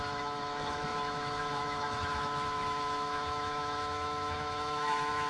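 Two-stroke YD85 engine with a Master Blaster expansion-chamber pipe running at steady speed, a buzzing exhaust note that holds one pitch, over low wind and road rumble.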